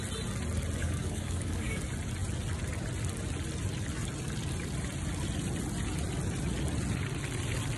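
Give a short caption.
Dumplings sizzling and bubbling in a wok of hot deep-frying oil, a steady crackling hiss, over a steady low rumble.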